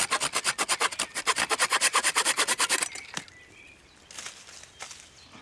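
Folding pruning saw cutting through a thin wooden branch with fast, even rasping strokes, several a second. The sawing stops a little over two and a half seconds in, followed by a single sharp knock.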